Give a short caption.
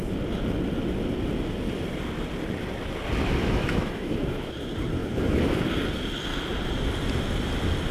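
Wind buffeting an action camera's microphone in tandem paraglider flight: a loud, low noise that swells and eases in gusts.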